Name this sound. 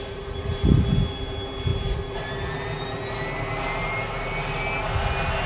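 turboprop engine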